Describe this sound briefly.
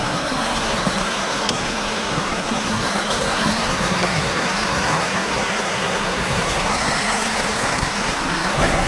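Steady rush of flowing water from a stream or waterfall.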